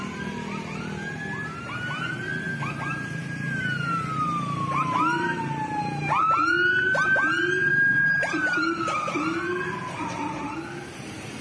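Police patrol escort sirens: a long wailing tone that climbs quickly, holds high, then slides slowly down, cycling several times, overlaid with many short rising whoops at different pitches from more than one siren. It is loudest about two-thirds of the way through, over a low rumble of passing traffic.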